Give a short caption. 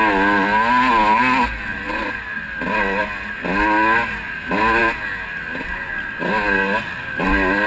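Kawasaki KX125 two-stroke single-cylinder motocross engine revving hard and easing off again and again while being ridden.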